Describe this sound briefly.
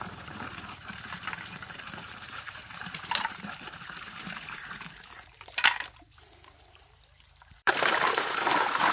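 Running water pouring into a steel basin and splashing, while plastic machine parts are scrubbed in soapy water.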